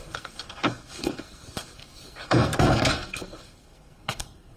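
A wooden door opening and closing: a few clicks and knocks, then a heavier cluster of thuds about two and a half seconds in as it shuts, and a couple of light clicks near the end.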